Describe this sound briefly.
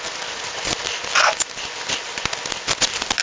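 Green painter's tape being pressed down, peeled and trimmed on a cast-iron vise jaw: a run of small crackles and clicks.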